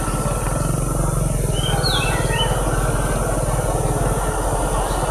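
Diesel engine of a CC 202 diesel-electric locomotive running steadily with a low, pulsing throb. Short bird chirps come in about one and a half seconds in.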